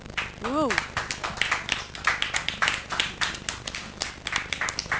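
Applause from a small group of people clapping, with one short vocal whoop about half a second in.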